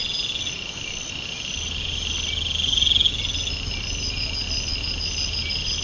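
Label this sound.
insects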